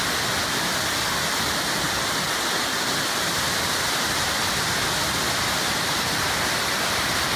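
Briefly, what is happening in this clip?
River rapids: whitewater rushing steadily over and between boulders.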